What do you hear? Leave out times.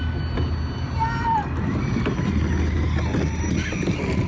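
Electric RC short-course truck (SC10 4x4 with a Castle 3800kV brushless motor and Mamba Max Pro controller) approaching as it tows a loaded plastic wagon.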